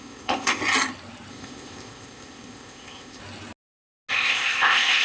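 A spatula knocks and scrapes against a non-stick kadhai a few times about half a second in. After a brief cut to silence, a loud, steady sizzling of paneer and onion-tomato masala frying in the pan takes over near the end.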